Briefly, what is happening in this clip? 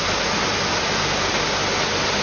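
Industrial wide-belt sander (MMTOOLS MTWCS1000) running steadily with its dust extraction, sanding a poplar snowboard core fed through on the conveyor.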